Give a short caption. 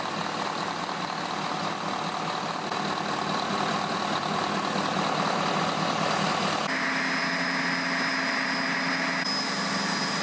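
Large marine diesel engine running steadily in a yacht's enclosed engine room during its test run, a continuous machine drone whose tone shifts abruptly a few times.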